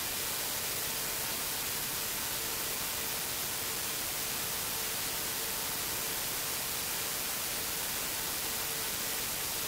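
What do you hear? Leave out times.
Loud, steady static hiss filling the whole sound track, with a faint steady tone underneath; the recording is corrupted and no other sound comes through.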